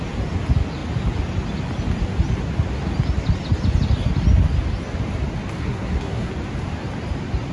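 Outdoor park ambience: a steady hiss with an uneven low rumble, and a few faint bird chirps around two and a half to three and a half seconds in.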